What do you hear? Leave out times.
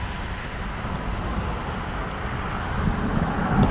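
Wind buffeting the microphone of a camera worn while cycling, with road rumble and scattered sharp clicks and knocks.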